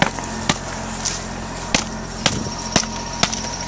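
Blocks of wax being smashed apart with a hand tool: seven sharp strikes about half a second apart, with a short pause after the first two.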